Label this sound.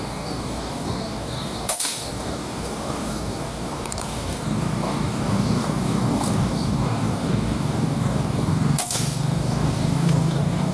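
air rifle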